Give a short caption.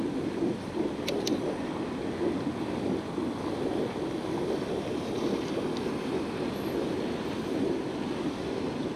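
Bicycle rolling along a paved bike lane: a steady rumble of the tyres on the path.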